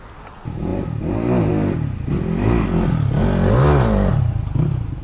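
Crossfire RM250 dirt bike's engine revving as it rides off over dirt, its pitch rising and falling several times with each throttle pull. It is loudest about three and a half seconds in and fades near the end as the bike moves away.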